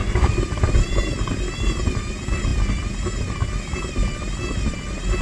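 Hotpoint front-loading washing machine tumbling a drum overfilled with sudsy water, which sloshes and churns steadily. Water fills the drum far too high because the machine runs without its pressure switch. A faint high whine wavers up and down about once a second from about half a second in.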